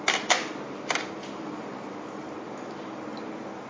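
Three sharp metallic clinks within the first second or so, as small aluminium jelly moulds and a spoon knock against an aluminium tray, over a steady low background hum.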